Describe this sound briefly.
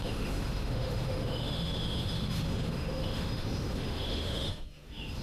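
Outdoor ambience: small birds chirping in repeated short bursts over a steady background hum.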